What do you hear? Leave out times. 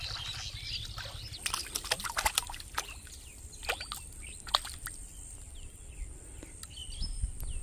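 Birds chirping over a steady low rumble, with a faint thin high whine throughout.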